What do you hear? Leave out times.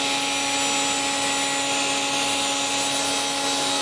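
Table saw running with a steady motor hum while its blade cuts through a wooden board fed along the rip fence.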